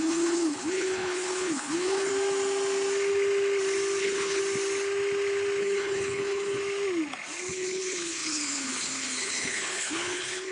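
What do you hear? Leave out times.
Electric motors of a Huina RC excavator running with a steady whine as the boom and bucket work. The pitch dips briefly several times.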